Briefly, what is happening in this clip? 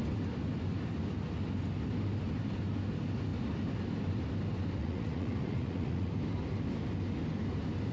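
Steady cabin roar of an Airbus A320 airliner on final approach with flaps down: engine and airflow noise heard from inside the cabin, a deep even rumble with a faint steady hum above it.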